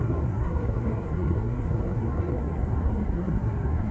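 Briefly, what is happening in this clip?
E531-series electric train running, heard inside a motor car: the rumble of wheels on rail with the whine of the traction motors and inverter falling steadily in pitch as the train slows toward a station.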